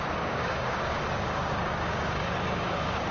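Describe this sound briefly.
Airbus H145 helicopter running on the pad, its twin turboshaft engines whining over the chop of the main rotor and the hum of the shrouded Fenestron tail rotor, loud and steady.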